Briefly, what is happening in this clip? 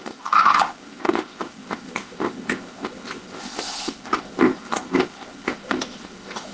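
Close-up crunching and chewing of dry grey clay lumps.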